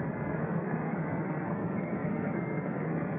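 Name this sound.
airliner cabin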